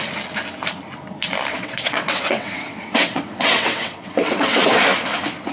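Packs of soft-plastic fishing worms being handled: scattered light clicks and short plastic rustles, the longest rustle about five seconds in.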